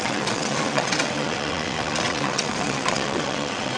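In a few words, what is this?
laser printer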